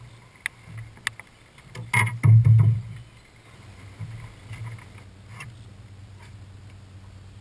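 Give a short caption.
Sharp knocks and clatter on a boat's deck and hull as an angler lands and handles a smallmouth bass, over a low steady hum.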